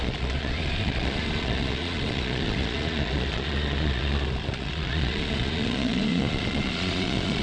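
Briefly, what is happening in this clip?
MV Agusta Turismo Veloce Lusso's three-cylinder engine running at road speed.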